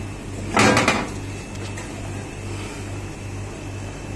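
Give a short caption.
Cookware clatter: a frying pan knocking against a gas stove's grate, a few sharp knocks with a brief ring in three clusters.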